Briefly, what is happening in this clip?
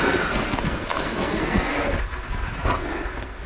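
Traxxas X-Maxx 8S RC monster truck's brushless electric motor whining.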